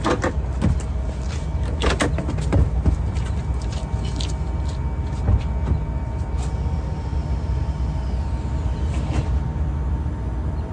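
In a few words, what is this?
car seat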